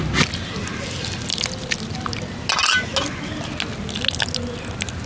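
Water splashing and dripping in a metal bowl as a hand swishes soaking neem flowers and squeezes a handful, the water running back into the bowl. Scattered small drips and splashes, with a louder burst of splashing about three seconds in.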